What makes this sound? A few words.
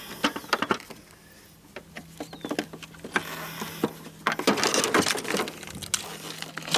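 footsteps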